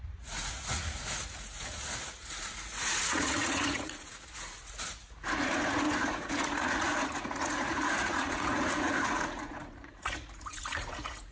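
Clams being washed by hand in a plastic basin of water: water sloshing and splashing, with a louder splash about three and a half seconds in and a steadier stretch of swishing after it.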